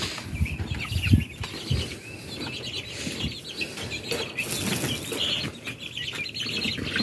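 Young guinea keets peeping and chirping in quick runs, with scattered low thumps and rustling of movement in the coop.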